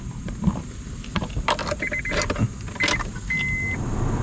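Keys jangling and clicking in a Honda Accord's newly fitted ignition key cylinder, then the engine starting and running steadily while a warning chime beeps about once a second.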